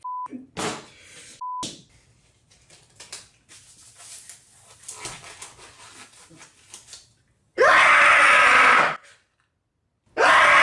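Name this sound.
man screaming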